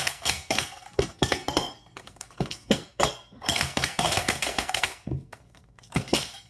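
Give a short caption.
Metal Super Stacks sport-stacking cups being stacked and unstacked at speed through a cycle: loud, rapid clacking and clinking of metal cups against each other and the mat, in quick flurries broken by short pauses.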